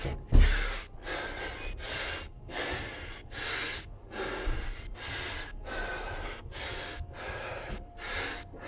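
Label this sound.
breathing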